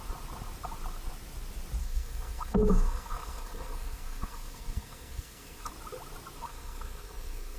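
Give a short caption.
A sea kayak on the water: paddle splashes and trickling water over a low rumble.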